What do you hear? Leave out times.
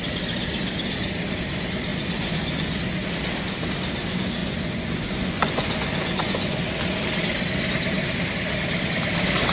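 WowWee Dragonfly RC ornithopter in flight: its small electric motor and flapping wings make a steady buzz.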